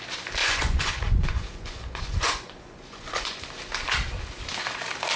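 A white shipping bag being handled and pulled open by hand: a series of about six short rustles and crinkles.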